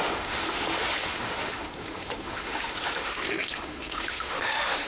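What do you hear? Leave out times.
Small lake waves lapping onto a pebble shore, washing in and drawing back in repeated soft surges.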